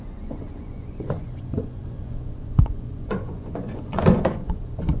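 Handling noise from a moving camera: a steady low rumble with scattered knocks and clicks, and two clusters of louder knocks and clatter, one a little past the middle and one near the end.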